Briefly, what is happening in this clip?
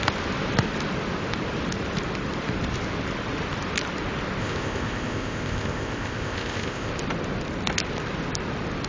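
Storm wind blowing steadily, with frequent sharp ticks of sleet striking.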